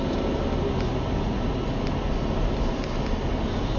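Steady engine and road rumble of a moving car heard from inside the cabin, with a few faint scattered ticks.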